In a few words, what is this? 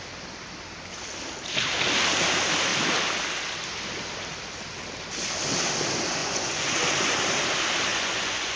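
waves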